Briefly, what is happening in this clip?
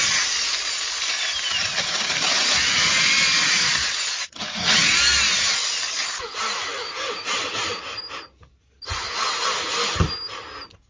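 Cordless drill boring holes in a plywood plate, running in long bursts with its motor speed rising and falling, after two short runs of rapid clicks.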